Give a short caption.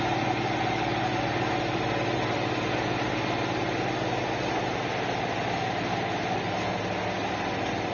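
Paper edge-protector (angle board) production line running: a steady machine hum with several held tones.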